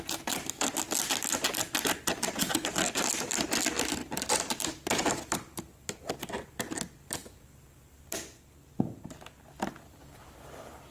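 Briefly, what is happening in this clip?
Shrink-wrap plastic being cut and peeled off a cardboard product box, crinkling and tearing in long stretches of dense crackles.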